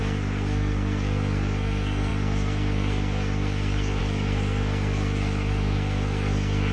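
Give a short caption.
A steady low electrical hum made of several even tones, with a fine fizzing hiss over it, unchanging throughout.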